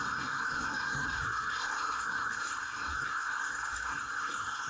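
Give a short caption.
Heavy storm rain pouring steadily, with gusts of strong wind buffeting the microphone in irregular low rumbles.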